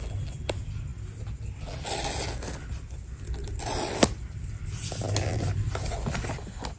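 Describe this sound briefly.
Cardboard packaging being handled: the pull-tab tear strip of a paper box is torn open along its edge, with scraping and rustling of the box.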